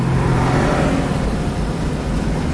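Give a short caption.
In-cabin sound of a car at speed on a racetrack: engine running steadily under load with tyre and wind noise.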